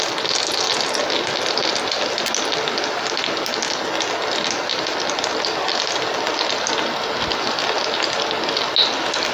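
Corn pakora batter deep-frying in hot oil in a wok: a steady sizzle with dense crackling pops, and a couple of sharper pops near the end.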